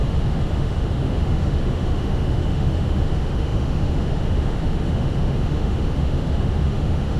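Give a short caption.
Steady cockpit noise of an Airbus A320 on approach: an even rush of airflow and air conditioning with a low hum underneath and a faint steady high hiss, unchanging throughout.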